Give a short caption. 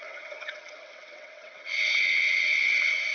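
Scuba diver breathing through a regulator underwater.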